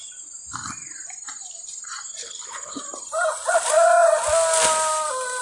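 A rooster crowing: one long call starting about halfway through, held and dropping slightly in pitch toward the end.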